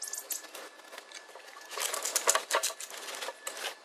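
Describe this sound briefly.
Handling noise from a welder's fabric cover and power cable.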